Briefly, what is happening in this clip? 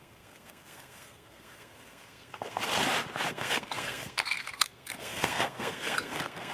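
Gear being packed: a stainless steel bottle with its nested mug handled and pushed into a nylon backpack's side pocket, with fabric rustling, irregular knocks and a few light metal clinks.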